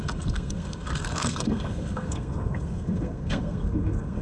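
Steady low rumble of a small aluminium boat on open water, with a few light clicks as a metal lure and its hooks are handled.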